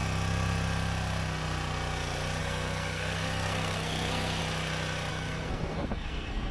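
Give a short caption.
Champion 1200-watt open-frame generator (model 40048) being pull-started: about five pulls of the recoil starter, each a loud burst.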